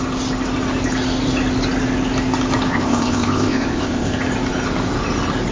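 Room tone: a steady low hum over background hiss, the hum stopping about five seconds in, with a few faint clicks and one sharper click near the end.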